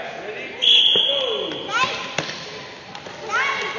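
Basketballs bouncing on a court with sneakers squeaking, including one long high squeal about a second in, and voices in the background.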